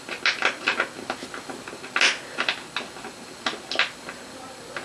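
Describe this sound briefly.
Small metal bolts and an Allen hex key clinking and tapping against the steel mounting plate of an office chair seat as the bolts are fitted, in irregular sharp clicks.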